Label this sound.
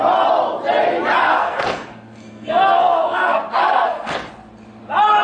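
crowd chanting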